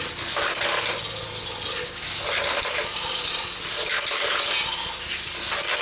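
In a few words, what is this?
sewer camera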